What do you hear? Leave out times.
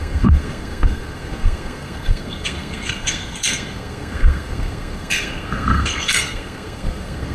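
Mountain bike jolting over a rough dirt trail: low knocks and thumps from the bike.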